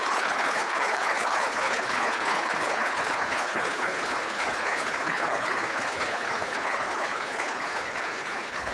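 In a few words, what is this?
applause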